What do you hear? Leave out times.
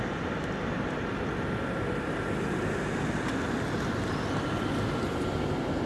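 Steady outdoor vehicle and traffic noise.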